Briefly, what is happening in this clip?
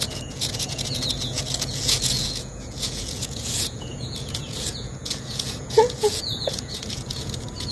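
Scattered scratches and taps from kittens' claws on a painted wall and a dangled string.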